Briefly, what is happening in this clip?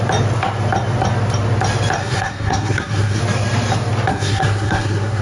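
Cleaver chopping cooked turkey meat on a thick round wooden chopping block.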